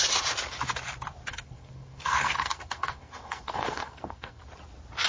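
Picture book pages being turned and handled: soft, scattered paper rustles and small taps, a little louder about two and a half seconds in and again near the end.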